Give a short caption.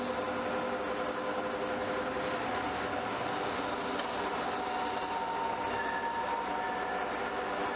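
The 27-horsepower gasoline engine of a hydraulic drilling rig running steadily under load, driving the hydraulics while the mast is raised. Several higher whining tones come and go over the engine's drone.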